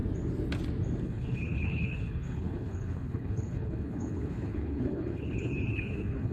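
Garden ambience: a bird repeating a short high chirp about twice a second, with two brief buzzy trills, over steady low background noise.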